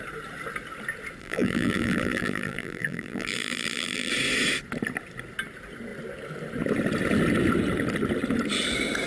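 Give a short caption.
A scuba diver breathing through an open-circuit regulator, heard underwater. Each inhalation is a hiss and each exhalation a bubbling gurgle.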